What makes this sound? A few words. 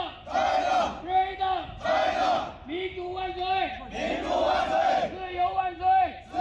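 crowd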